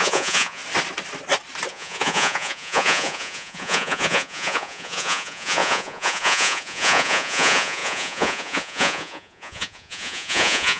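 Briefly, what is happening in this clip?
Plastic bin bag and food packaging rustling and crinkling as rubbish is picked off the floor and dropped into a black garbage bag, with many short clicks and knocks of items landing.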